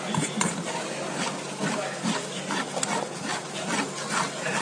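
A spatula stirring soaked oats and warm water in a stainless steel bowl. Faint, quick, irregular wet scraping and rubbing strokes against the bowl.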